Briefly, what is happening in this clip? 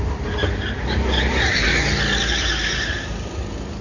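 Go-karts driving through a corner, their small engines running.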